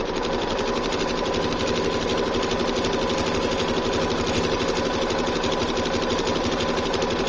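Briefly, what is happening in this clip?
Sewing machine running fast, stitching fabric-covered rope coils together.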